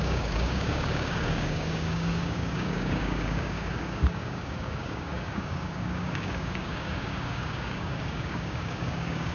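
Steady road traffic noise with a low rumble of vehicle engines, broken by a single sharp knock about halfway through.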